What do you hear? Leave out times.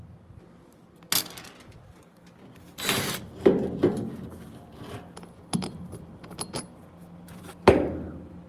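Cordless drill-driver running in about five short bursts, backing the screws out of sun visor brackets, with short clicks and clinks of metal parts between the bursts.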